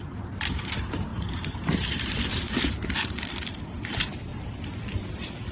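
Kong Wobbler being nosed and tipped by a dog on a wooden deck: dry kibble rattling inside the hard plastic toy, with sharp clacks as it rocks and knocks on the boards, the loudest a little past the middle.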